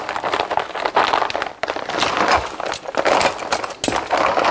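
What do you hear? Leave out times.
Plastic bags and bubble wrap crinkling and rustling as parts are unpacked from them, coming and going unevenly with many small crackles.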